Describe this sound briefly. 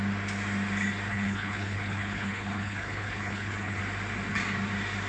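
Double-head keg washer running.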